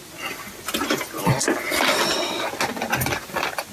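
Scattered light knocks and clicks from a container being handled close to the microphone, with faint voice sounds in between.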